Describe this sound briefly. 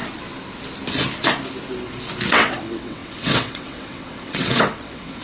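Kitchen knife chopping cabbage against a wooden cutting board.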